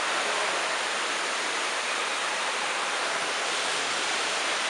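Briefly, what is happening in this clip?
Steady rush of running water in an indoor water park, from the slides, fountains and pool jets.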